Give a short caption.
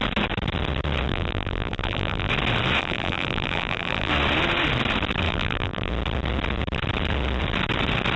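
Dirt bike engine revving up and falling back again and again as the bike is ridden over a motocross track's jumps, heard from a camera on the moving bike, with heavy wind buffeting on the microphone.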